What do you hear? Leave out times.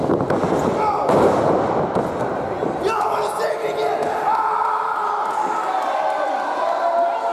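Wrestlers' bodies slamming onto the wrestling ring mat several times, over almost constant shouting from the crowd and wrestlers.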